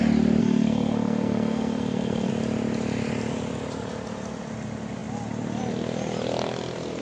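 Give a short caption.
Motor traffic on the road, cars and motorcycles, with engines that swell as they pass and fade away.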